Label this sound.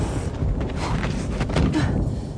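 explosion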